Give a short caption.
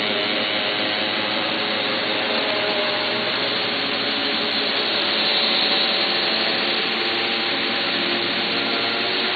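Steady whirring of N gauge model trains running, their small electric motors giving faint whines over the rumble of wheels on track.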